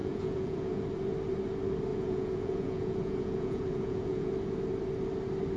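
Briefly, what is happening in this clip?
DV8200 spectrophotometer humming steadily with a constant tone while it runs its diagnostic self-test.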